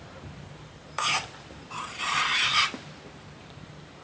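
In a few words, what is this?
rustling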